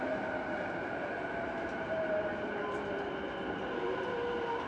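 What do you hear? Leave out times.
Running sound inside the motor car of a JR East E233-2000 series electric train: the inverter and traction motors give several tones that slide slowly down in pitch over the wheel and rail noise as the train slows for a station stop.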